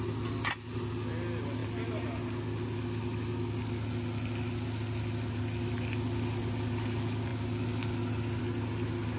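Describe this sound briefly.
Food sizzling on a hot teppanyaki griddle over a steady low hum.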